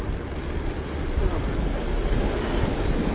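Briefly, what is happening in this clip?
Steady low rumble of wind buffeting an action camera's microphone, with tyre and road noise from a gravel bike ridden slowly over a road.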